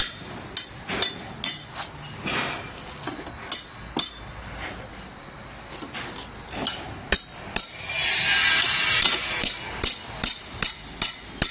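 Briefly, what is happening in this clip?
Hammer blows on a wooden shipping crate frame as it is knocked apart.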